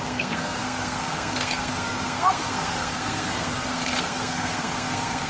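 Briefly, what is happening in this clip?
Fire pump engine running steadily at constant speed, pumping water to two hose lines whose nozzles are spraying full jets.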